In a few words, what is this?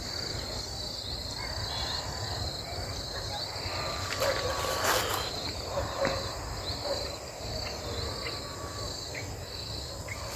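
insect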